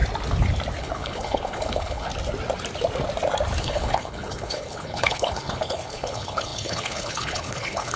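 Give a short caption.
Spring water trickling steadily from a stone fountain spout into a stone basin and into a stainless-steel ladle held under the stream.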